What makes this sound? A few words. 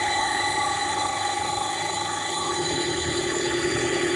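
electric motor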